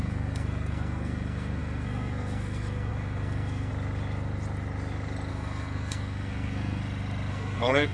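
An engine running steadily, a constant low drone that holds the same pitch throughout.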